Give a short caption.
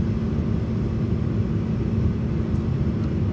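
Steady cabin noise of a Sukhoi Superjet 100 airliner on approach, heard from a window seat beside the wing: a low rumble of its SaM146 turbofan engines and airflow, with a steady hum.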